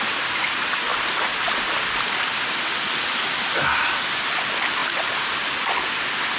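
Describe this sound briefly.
Steady rushing of water pouring over a dam spillway, with a few faint clicks scattered through it.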